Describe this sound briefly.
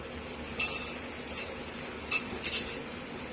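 Metal fork scraping and clinking against a plate while rice and pork are scooped up, about seven short scrapes and clinks at irregular intervals.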